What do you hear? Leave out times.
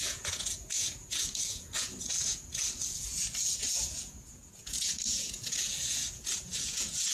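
Scissors cutting through folded newspaper: a run of short, crisp snips with the paper rustling and crinkling, pausing briefly now and then between cuts.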